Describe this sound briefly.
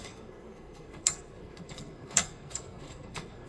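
Irregular small clicks and taps from handling a wall dimmer switch as its green ground wire is fitted under the ground screw, with a screwdriver set against the switch's screw.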